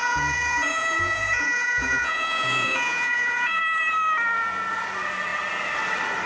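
Ambulance siren sound, its pitch switching in steps about every half second rather than gliding. In the last couple of seconds it gives way to a running-water hiss.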